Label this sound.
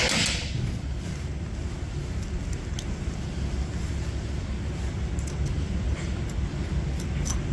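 hand tools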